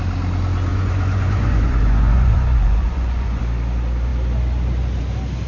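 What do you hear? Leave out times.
Low drone of vehicle engines as trucks and a minivan drive slowly through floodwater on the road.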